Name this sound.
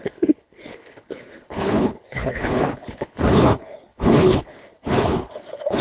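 human cough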